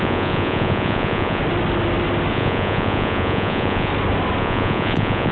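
Steady hiss of background noise from an old camcorder recording, with two short clicks near the end.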